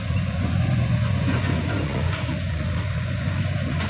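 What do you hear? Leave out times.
A vehicle engine running steadily at a low, even pitch on a rough dirt track.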